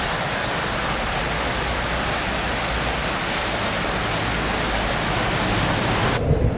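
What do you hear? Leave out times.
Shallow stream rushing down a narrow stone-and-concrete channel.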